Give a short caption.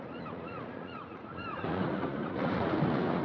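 Seabirds calling over and over in short arched cries.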